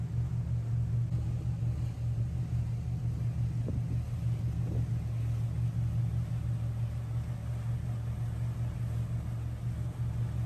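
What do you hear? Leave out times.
Motorboat's engine running steadily under way: a low, even rumble with a fast pulse, over a haze of water and wind noise.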